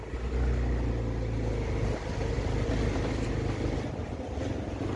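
A vehicle's engine running with a steady low rumble as it drives along, heard from on board.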